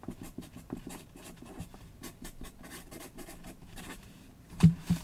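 Felt-tip marker scratching across a small piece of card in short, quick strokes, with a thump and a click near the end.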